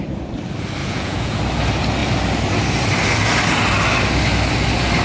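Steady outdoor city background noise: a low rumble with a hiss over it, growing a little louder about a second in.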